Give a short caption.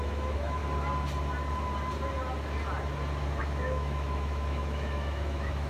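Diesel engine of a one-third scale miniature railway locomotive running with a steady low hum as the train rolls slowly along a station platform, with a thin steady whine above it.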